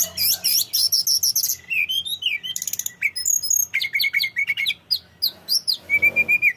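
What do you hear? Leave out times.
Caged hill blue flycatcher singing in lively, varied phrases of high whistles and rapid trills, with short pauses between the runs.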